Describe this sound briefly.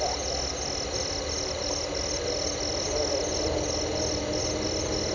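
Night chorus at a waterhole.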